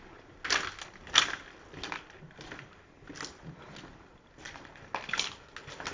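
Irregular crunching and scraping footsteps on a debris-strewn floor, with the sharpest crunch about a second in.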